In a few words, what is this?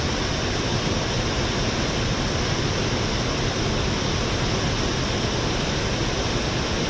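rushing water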